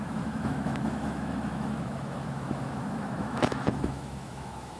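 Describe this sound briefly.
Radio-controlled model airplane's engine buzzing in flight.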